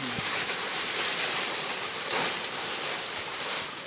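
Steady rustling hiss with one sharp crack a little past halfway.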